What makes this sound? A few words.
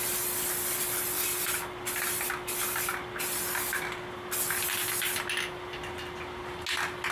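spray can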